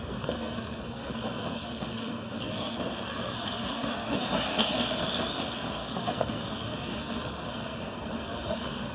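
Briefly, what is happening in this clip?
Arrma Granite Voltage RC monster truck's brushed electric motor whining as it drives over grass, swelling louder several times with bursts of throttle.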